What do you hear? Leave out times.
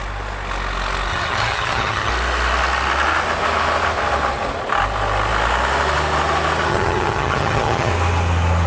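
1994 Dodge Ram 2500's 5.9-liter Cummins turbodiesel running as the truck drives through snow.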